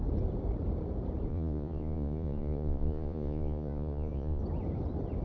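Steady low rumble of outdoor background noise on a cam microphone, with faint short bird chirps scattered through, more of them in the second half.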